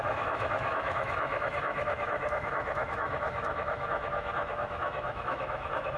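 MTH model 2-8-0 steam locomotive's onboard sound system playing a quick, even steam chuff, about five chuffs a second, growing a little fainter as the engine runs away along the track.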